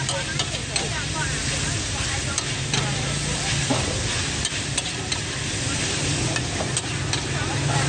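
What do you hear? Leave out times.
Metal spatula scraping and clinking against a steel wok as greens are stir-fried, over a steady hot sizzle.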